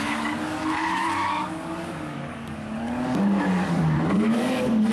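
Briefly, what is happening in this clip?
BMW 3 Series rally and drift cars sliding sideways through corners. Their engines rev hard, the pitch repeatedly climbing and dropping, as the tyres squeal and scrub on the tarmac.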